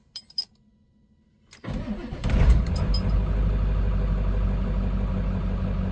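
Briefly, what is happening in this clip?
Ford 7.3 Power Stroke V8 turbo-diesel cold-starting: a few faint clicks.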